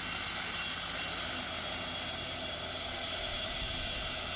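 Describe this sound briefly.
Scale Lama RC helicopter coming in and setting down, its turbine sound module giving a steady high jet-turbine whine over the noise of the main rotor.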